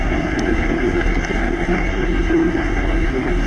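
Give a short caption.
Steady rolling noise of a bicycle riding along a road, its tyres and drivetrain humming, with wind buffeting the microphone in a low rumble.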